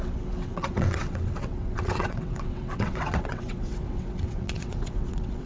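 Light handling of a trading card and clear plastic card holder: a few scattered soft clicks and rustles.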